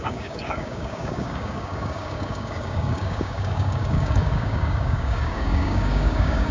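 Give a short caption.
Wind and water wash.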